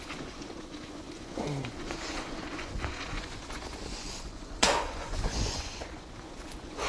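Bicycle riding over gravel: steady rumble and rattle of the tyres and frame with wind on the microphone, a sharp clack about four and a half seconds in and a louder burst of noise near the end.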